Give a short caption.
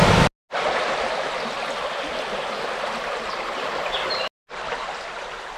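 Rushing stream water cascading through a rocky gorge, a steady hiss, cut into several short clips by brief silent gaps.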